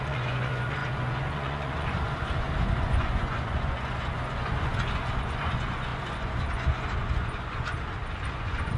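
Large farm tractor's diesel engine pulling a tine cultivator through the soil under load, a steady hum that turns into a rougher low rumble with light rattling from the implement as it goes by. One sharp knock about six and a half seconds in.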